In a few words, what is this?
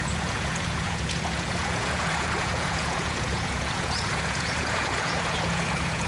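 noise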